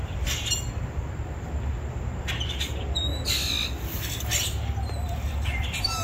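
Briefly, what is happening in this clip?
Birds chirping in short, scattered calls over a faint low rumble.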